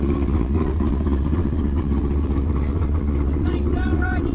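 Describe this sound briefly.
A dirt late model's crate V8 idling steadily with its hood open while the crew works over the engine. It has been running rough, and the cause turns out to be a loose spark plug that came out with its plug wire.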